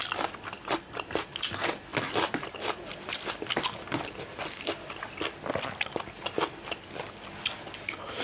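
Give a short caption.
Close-up eating sounds of a man chewing mouthfuls of rice and curry eaten by hand, with irregular crunchy bites and the soft sounds of fingers mixing rice on the plate.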